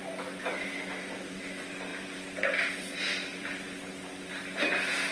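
A steady low machine hum with a few brief scuffs and knocks, a second or two apart, of someone moving about a room and handling things.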